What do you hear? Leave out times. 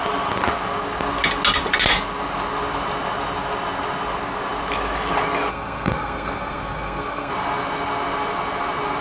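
Steady hum of a small bench fan running, with a few sharp clicks and taps of hand tools on the workbench.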